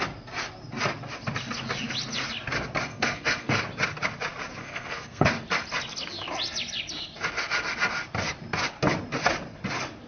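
Hand-sanding a wooden panel door: rapid back-and-forth rasping strokes across the wood, several a second, with brief pauses. A few bird chirps sound in the background.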